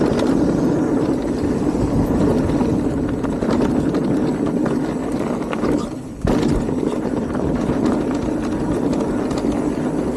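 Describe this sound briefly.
Radon DEFT 10 e-mountain bike rolling down a dirt trail. The tyres run on the ground while the bike clatters and rattles over bumps.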